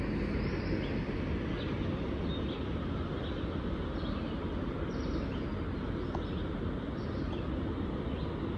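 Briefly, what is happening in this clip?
Norfolk Southern freight train running away down the main line.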